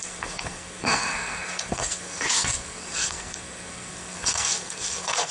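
Handling noise from a handheld camera being moved: irregular soft clicks and brief rustles over a faint steady hum.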